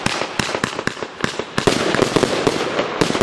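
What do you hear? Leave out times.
TROPIC TB408 'Revolution' 150-shot firework battery firing: quick runs of sharp bangs and crackling, with short gaps between the runs.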